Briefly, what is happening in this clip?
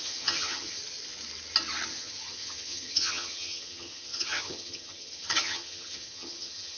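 Raw chicken wings sizzling in hot oil in a wok.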